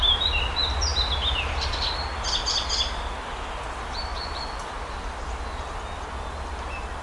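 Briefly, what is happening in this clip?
Small songbirds chirping at a garden feeder in quick clusters of short, high calls, with pauses between the bouts, over a steady low background noise.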